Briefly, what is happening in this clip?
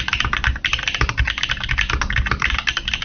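Fast, continuous typing on a 60% mechanical keyboard with lubed Gsus switches, DSA keycaps and a four-point-mounted carbon fibre plate with o-rings under the PCB: a dense stream of key clacks, broken by a few short pauses.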